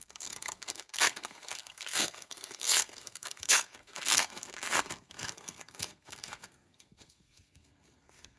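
A 1990 NFL Pro Set trading-card pack wrapper being torn open and crinkled by hand, a quick series of sharp rips and rustles for about seven seconds, then only faint rustling as the cards come out.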